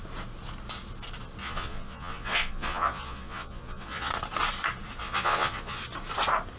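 Soft paper rustling from hands handling the pages of a paperback coloring book, with a few short, sharper page sounds as a page is lifted to be turned.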